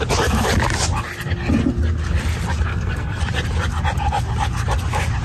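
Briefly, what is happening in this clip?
American bully puppy panting.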